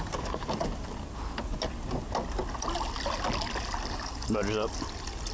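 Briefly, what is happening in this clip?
A hooked alligator gar splashing and thrashing at the water's surface beside a small boat.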